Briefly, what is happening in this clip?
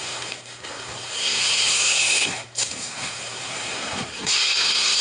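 Two strokes of a #5 metal bench plane across a softwood board, each a brief hissing swish of the iron taking a thin shaving.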